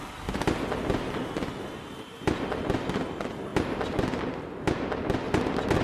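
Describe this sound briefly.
Fireworks going off.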